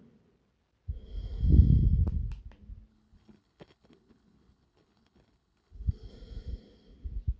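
A woman taking two slow, deep yoga breaths, each lasting about two seconds, one about half a second in and one about five and a half seconds in. Between them there is quiet.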